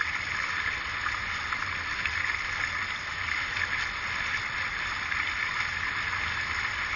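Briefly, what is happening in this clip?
Steady hiss of water rushing past the hull and foils of a Stunt S9 foiling catamaran sailing in light wind, with low wind buffeting on the boat-mounted microphone.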